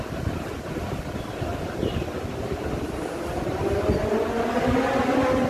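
A low rumble with a motor's hum that rises in pitch over the last three seconds.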